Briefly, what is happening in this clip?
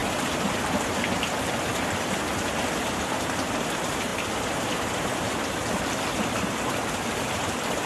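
Steady rain: an even, unbroken hiss with scattered sharp ticks of single drops landing close by.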